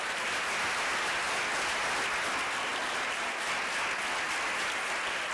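Audience breaking into loud applause, starting suddenly, with one person clapping right beside the microphone.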